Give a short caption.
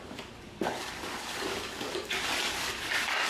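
Tissue paper and plastic wrapping rustling and crinkling on and off as they are pulled out of a cardboard box.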